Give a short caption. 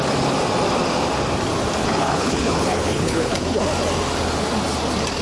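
Steady trackside rumble of an electric commuter train running on the line, mixed with street traffic noise.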